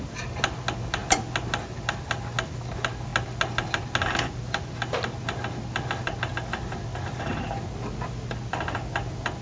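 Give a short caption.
Hand rod wrapper clicking and ticking as the rod blank is turned by hand, winding thread off the spool onto a guide foot: many light clicks in uneven clusters, with a few sharper ticks.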